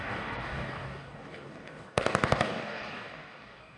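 Military vehicles, Humvees, driving by with a steady engine hum for the first second or so, then about two seconds in a short burst of rapid automatic gunfire, about eight shots in half a second.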